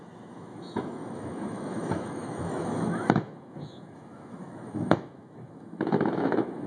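Aerial fireworks shells bursting in the distance: a light bang about half a second in, then two loud sharp bangs about halfway and about three-quarters through. Between them runs a steady noisy background.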